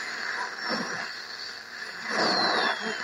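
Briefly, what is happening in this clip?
AM radio tuned between stations.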